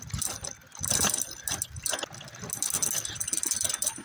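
Bicycle rattling and clicking as it is ridden over a rough forest track, with irregular knocks and a dense high ticking throughout.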